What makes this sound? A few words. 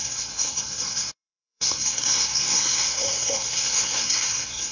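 dog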